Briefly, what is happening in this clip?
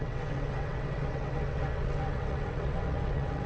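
Steady low drone of heavy mining machinery: the large diesel engines of a Komatsu PC8000 hydraulic excavator working beside a CAT haul truck.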